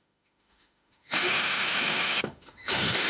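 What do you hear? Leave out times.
PowerPlus 20 V cordless impact wrench hammering in bursts as it tightens the clutch drum nut on a GY6 scooter engine.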